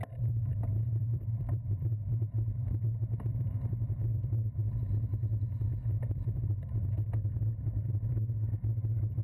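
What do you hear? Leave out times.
Steady rumble and wind noise of a bicycle riding over wet city streets, picked up by a handlebar-mounted GoPro Hero 2 in its housing.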